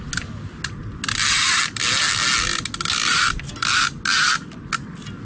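Centrepin float reel spinning against its ratchet check, buzzing in one long and several shorter bursts as a fish pulls line off the drum.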